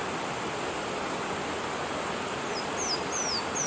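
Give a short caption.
Rushing brook with a Louisiana waterthrush singing over it.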